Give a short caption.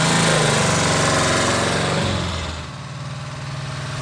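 Van door latch clicking and a sharp knock.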